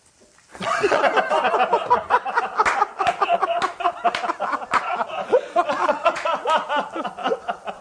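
Near quiet for about a second and a half, then several men laughing hard and continuously, with sharp smacks mixed in.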